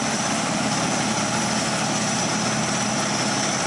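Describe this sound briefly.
Truck-mounted water-well drilling rig running.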